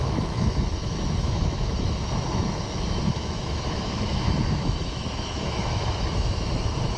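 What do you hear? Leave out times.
Diesel engine of a crawler dozer running steadily, a loud continuous rumble.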